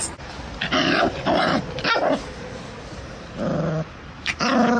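A puppy about three and a half weeks old giving a string of short, high growly yaps and yips: a sharp yip about two seconds in, and a longer bark near the end.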